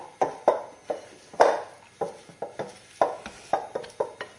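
Spatula working wet whole-grain tortilla dough in a glass mixing bowl: irregular knocks and wet squelches of the spatula against the glass, about two to three a second.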